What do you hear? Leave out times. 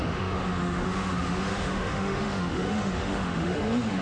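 Arctic Cat Alpha One M8000 snowmobile's two-stroke twin engine running under way. Its pitch rises and falls constantly as the throttle is worked through the trees.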